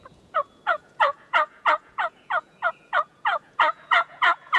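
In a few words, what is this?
turkey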